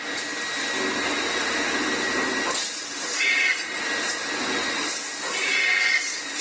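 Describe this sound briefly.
Leico Leifeld PNC 106 CNC metal-spinning lathe running, its spindle turning a metal workpiece while the forming rollers press against it: a steady, loud mechanical hiss with a few high steady tones.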